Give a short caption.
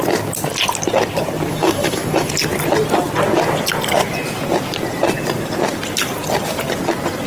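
Close-miked eating sounds: biting, crunching and chewing on spicy noodles and vegetables, with many small sharp clicks.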